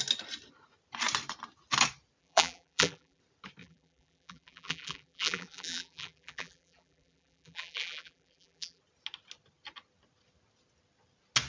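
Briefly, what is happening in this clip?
Irregular clicks, taps and knocks of small parts and tools being handled on a workbench: the stereo faceplate's circuit board and a spring-loaded desoldering pump being picked up and set down. These are the sounds of getting ready to desolder the faulty volume control.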